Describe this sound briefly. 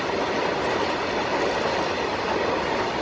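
Long Indian Railways goods train of covered freight wagons rolling steadily past, a continuous rumble of wagon wheels on the rails with a thin steady ringing tone above it.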